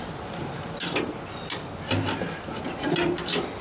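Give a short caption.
Irregular sharp metallic clicks and light rattles from hands working the choke rod and its small linkage parts at a 1931 Model A Ford carburetor.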